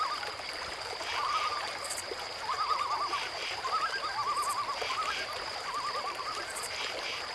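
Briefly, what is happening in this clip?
Night chorus of insects trilling steadily at a high pitch.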